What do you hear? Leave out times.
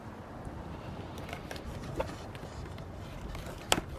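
A cardboard box being slit open with a small blade and torn by hand: a few short scrapes and rips.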